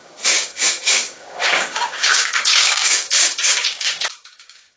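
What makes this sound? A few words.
spray can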